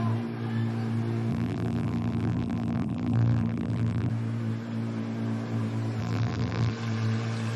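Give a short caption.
Apollo Intensa Emozione's naturally aspirated 6.3-litre V12 idling steadily, with a deep, even drone and only slight wavering in speed.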